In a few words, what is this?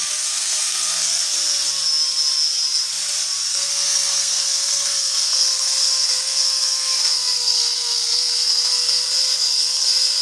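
power tool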